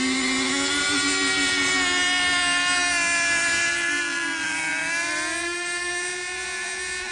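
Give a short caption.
Radio-controlled racing boats running at speed across the water: a high-pitched motor whine.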